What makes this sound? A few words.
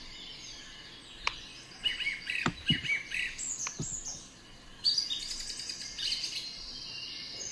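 bird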